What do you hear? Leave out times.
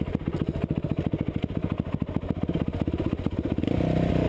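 Off-road motorcycle engine running at rising and falling revs on a rough downhill dirt trail, with continuous rattling and knocks as the bike bounces over ruts.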